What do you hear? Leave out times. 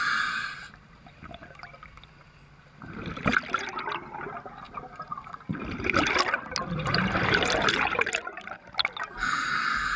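Scuba diver breathing through a regulator underwater: a short steady hiss of inhaled air.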